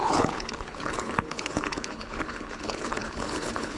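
Mountain bike tyres rolling over a loose gravel road, with a steady crunch and many small crackles and clicks of gravel and bike rattle, and a brief louder rush at the start.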